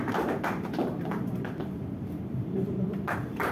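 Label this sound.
clapping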